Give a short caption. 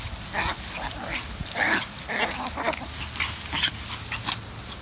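Two Chihuahuas play-fighting, giving short, irregular bursts of small-dog vocal noise with scuffling clicks.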